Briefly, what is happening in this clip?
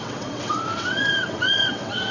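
Infant long-tailed macaque squealing: short, high-pitched cries that rise sharply in pitch.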